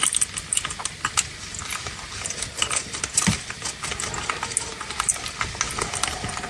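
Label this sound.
plastic bag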